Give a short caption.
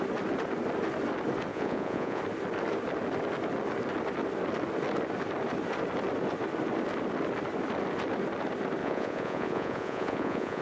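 Wind buffeting the microphone over the steady drone of a boat's engine as the boat cruises along, even and unbroken throughout.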